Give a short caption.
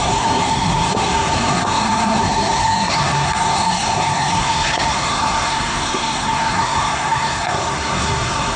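A steady electrical buzz with a constant high hum tone.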